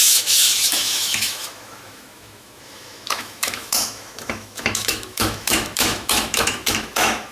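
A wire whisk beating thick pastry cream in a stainless steel pot, scraping and clicking against the metal sides and bottom in quick strokes. The strokes ease off briefly about a second in, then pick up again at a steady pace.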